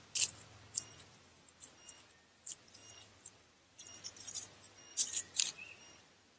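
Red fox cubs moving close to a trail camera: faint crisp clicks and short rustles, loudest about five seconds in as a cub comes right up to the lens.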